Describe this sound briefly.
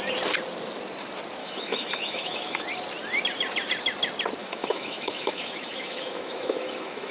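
Scattered sharp clicks and snaps from hands working at the RV's cab-over corner trim and seam.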